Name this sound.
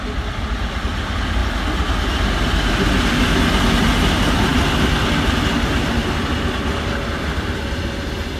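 passenger train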